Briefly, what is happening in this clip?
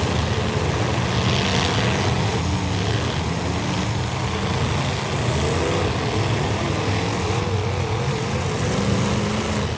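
Several demolition derby cars' engines revving together, their pitches rising and falling unevenly as the drivers push into the pile of cars.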